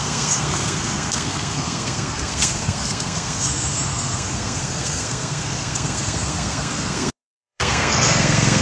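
Steady outdoor background noise with a low engine-like hum, like traffic on a nearby road, broken by a half-second gap of silence about three quarters of the way through, after which it returns a little louder.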